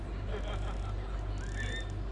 Alt-Treptow, Berlin, Deutschland - restaurant boat, ambience
Sunday evening ambience at Rummelsburger See, river Spree, near a group of restaurant boats, sound of the exhaust, young coots, and other details.
(SD702, Audio Technica BP4025)